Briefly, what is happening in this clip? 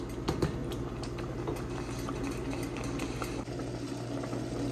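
Spaghetti and meatballs in tomato sauce simmering in a steaming pot, a steady bubbling hiss with small pops.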